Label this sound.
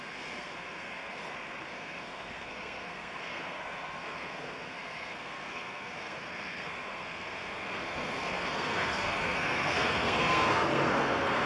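jet engine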